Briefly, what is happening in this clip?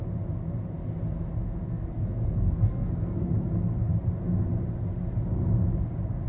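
Maruti Suzuki Baleno on the move, heard from inside the cabin: a steady low rumble of engine and road noise.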